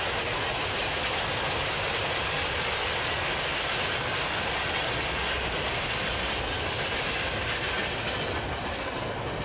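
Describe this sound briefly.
Freight train cars (covered hoppers, tank cars, boxcars) rolling past on the rails with a steady, loud clatter of wheels on track.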